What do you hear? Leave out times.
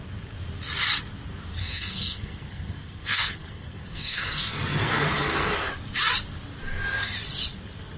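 Hobby micro servos in a cardboard robotic hand whirring in short, irregular bursts as they pull the fingers closed and let them open again.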